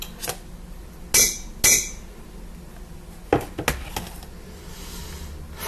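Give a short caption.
Kitchen utensils knocking and clinking against a stainless steel saucepan.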